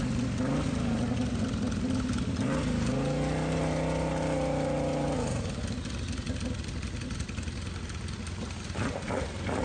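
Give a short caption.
Off-road ATV engine running and revving up several times.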